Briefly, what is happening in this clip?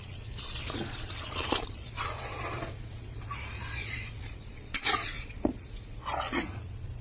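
A metal spoon scraping and clinking against a cooking pan as food is stirred, with a steady sizzle underneath.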